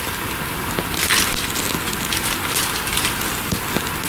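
Wood campfire crackling, with irregular sharp pops and a short hissing swell about a second in.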